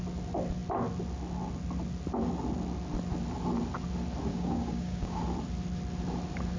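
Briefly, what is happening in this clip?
Handling of the air sampler's metal motor housing and filter holder as it is reassembled.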